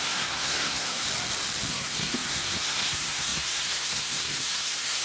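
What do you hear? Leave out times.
Steady hiss of water jetting from a firefighter's hose onto a wrecked car.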